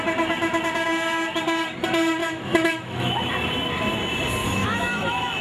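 Vehicle horns in a convoy sounding in long, steady blasts for about three seconds, with brief breaks around two seconds in. After that, the horns give way to voices with rising and falling calls.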